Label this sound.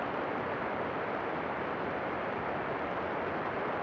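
ultralight aircraft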